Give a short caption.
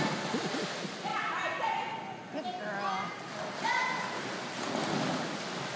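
Swimmers splashing and kicking as they race freestyle down a pool, a steady wash of water noise.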